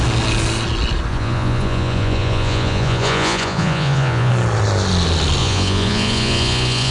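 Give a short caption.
Mini Cooper S R56's turbocharged four-cylinder through an Fi valvetronic exhaust, driving past at a steady drone.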